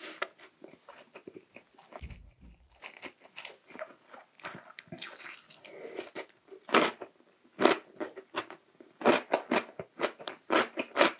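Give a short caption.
A person eating close to the microphone.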